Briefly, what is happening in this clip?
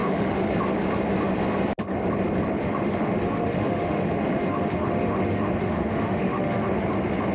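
Diesel locomotive's engine idling steadily close by, with a faint even pulsing in its note.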